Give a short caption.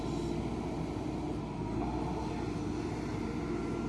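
JCB 3DX backhoe loader's diesel engine running steadily under load while the backhoe arm digs and dumps soil.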